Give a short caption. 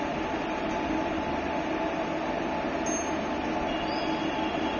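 WAP-4 electric locomotive hauling a passenger express out of the station at low speed: a steady rumble of the locomotive and coaches, with a constant hum and a thin high whine.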